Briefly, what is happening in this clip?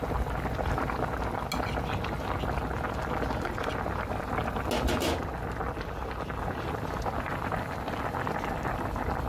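Spicy broth with whole abalone in their shells at a rolling boil in a pot, bubbling steadily.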